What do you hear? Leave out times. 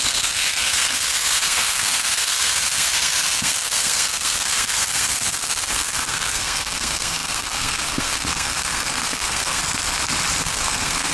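Sauce-marinated meat sizzling on a ridged grill pan set on a wood stove: a steady frying hiss with scattered small pops.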